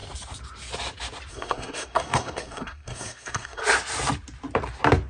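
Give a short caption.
Paperboard packaging rubbing and scraping as a box's inner tray is slid out of its cardboard sleeve, in several short strokes with a few sharp taps.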